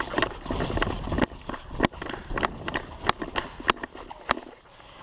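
Hurried footsteps on concrete with clothing and gear rustling. Sharp footfalls land about every half second from a second in and thin out near the end.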